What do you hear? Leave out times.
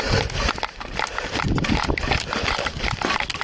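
Fast, irregular knocking and rubbing as a body-worn camera jostles against an officer's uniform and gear, mixed with hurried footsteps on pavement.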